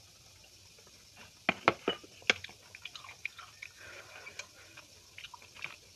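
Close-miked eating and drinking mouth sounds: a few loud wet gulps from drinking a glass of milk about one and a half seconds in. Then soft, scattered sticky clicks as fingers mix biryani rice on the plate.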